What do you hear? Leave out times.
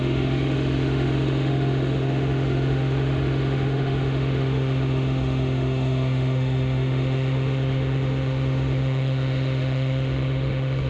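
A vehicle engine running steadily at an even speed, its loud hum holding the same pitch and level throughout.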